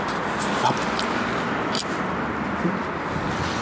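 A steady noisy hiss and rumble with a few short, sharp clicks, the loudest about a second in and another at two seconds.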